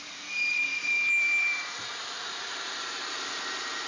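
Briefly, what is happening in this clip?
Cold start of a 4.6-litre single-cam V8 below freezing.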